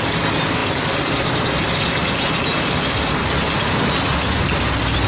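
Wind blowing across the microphone: a steady hiss, with low buffeting rumble that grows stronger near the end.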